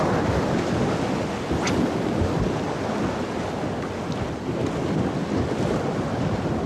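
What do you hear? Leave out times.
Choppy sea waves washing in steadily, with wind buffeting the microphone.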